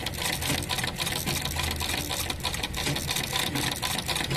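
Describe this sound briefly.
Domestic straight-stitch sewing machine, set to its longest stitch, stitching a row through cotton fabric with fast, even needle ticks.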